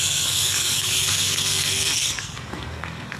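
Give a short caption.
Small motorbike engines running with a steady low rumble.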